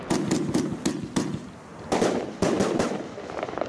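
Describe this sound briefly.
Fireworks battery (cake) firing volley after volley.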